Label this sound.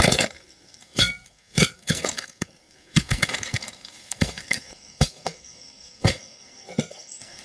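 tool strikes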